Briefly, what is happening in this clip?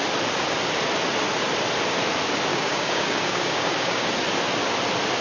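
Ban Gioc Waterfall's many cascades pouring into the pool below: a steady, unbroken rush of falling water.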